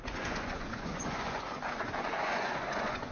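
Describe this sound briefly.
Mountain bike descending a dirt downhill trail at speed: knobby tyres rumbling over roots and dirt, chain and frame rattling, wind buffeting the camera microphone.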